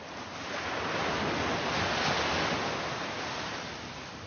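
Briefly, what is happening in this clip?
Ocean surf.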